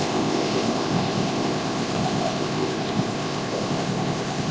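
Steady, even rush of a small waterfall pouring into a stream pool.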